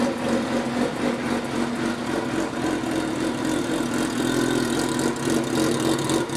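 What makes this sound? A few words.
motorcycle engine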